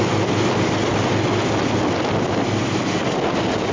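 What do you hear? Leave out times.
Motorboat engine running steadily at towing speed under a constant rush of water and wind.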